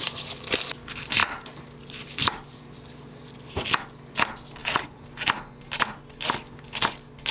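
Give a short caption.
Chef's knife chopping onion and slicing green onion (daepa) on a wooden cutting board.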